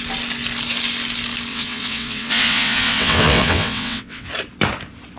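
Sausage links sizzling in a stainless steel skillet on an electric stove, a steady frying hiss with a low hum under it. About four seconds in the sizzle stops and a few sharp clacks follow as the pan is tipped over a paper plate.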